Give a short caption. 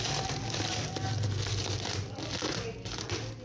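Black plastic package wrapping crinkling and tearing as it is picked open by hand and with a sharp tool.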